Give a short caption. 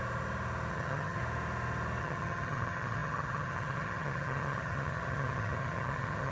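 An industrial machine running with a steady drone that does not change in pitch or level.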